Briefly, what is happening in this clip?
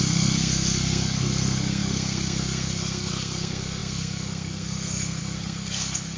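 A motor vehicle's engine passing by.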